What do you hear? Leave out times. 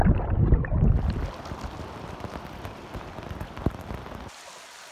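Churning water and bubbles heard through a camera held underwater below a small waterfall: a loud low rumbling with gurgling.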